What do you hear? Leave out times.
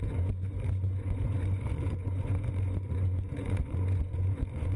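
Steady, loud low rumble of wind and road vibration picked up through a bicycle's seat-post-mounted GoPro Hero 2 housing while riding along a concrete sidewalk.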